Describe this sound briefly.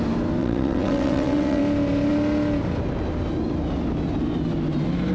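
Stadium Super Truck V8 race engine under hard acceleration, its pitch climbing again and again and dropping back at each upshift.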